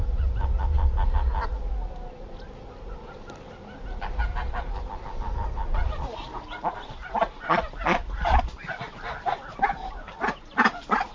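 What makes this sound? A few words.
poultry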